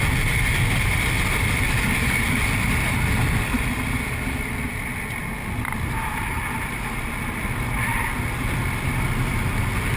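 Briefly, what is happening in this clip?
In-cabin sound of a 2008 Audi RS4's 4.2-litre V8 being driven hard on track, with road and wind roar. The engine swells and eases with the throttle.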